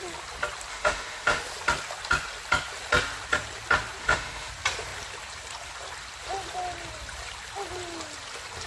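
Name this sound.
tool strikes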